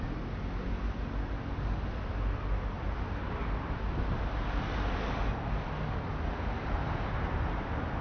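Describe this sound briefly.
Outdoor ambience.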